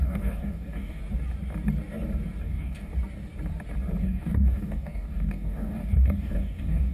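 Steady low rumble of strong wind and choppy harbour water on a boat-mounted camera, with two heavy thumps about a second and a half apart in the second half.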